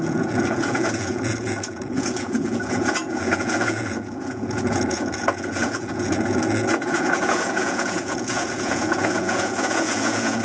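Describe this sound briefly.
Suzuki Swift Sport ZC33S's 1.4-litre turbocharged four-cylinder engine driven hard, heard from inside the cabin, its note climbing and dropping again and again with gear changes and lifts. Loose gravel hisses and rattles under the car throughout.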